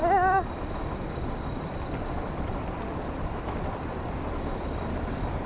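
Harford VR 150 motorcycle being ridden: a steady, even rush of engine and riding noise.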